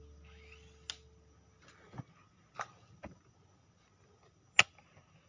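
A few sharp, separate clicks and knocks of fishing tackle being worked from a small boat during a lure retrieve; the loudest comes about four and a half seconds in.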